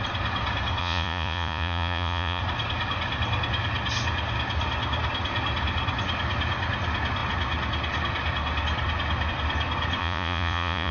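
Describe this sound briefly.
N-scale diesel switcher locomotive running along the track.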